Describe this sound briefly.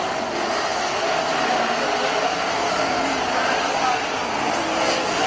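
A field of dirt-track sprint cars racing flat out. Their V8 engines run continuously, swelling and fading in pitch as the cars go past and round the turns.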